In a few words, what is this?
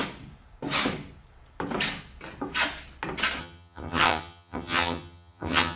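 hand plane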